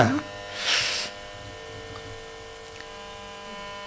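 Steady electrical mains hum, with a short hiss about a second in.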